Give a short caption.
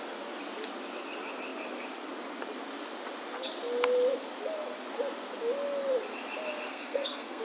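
Green-barred woodpecker calling.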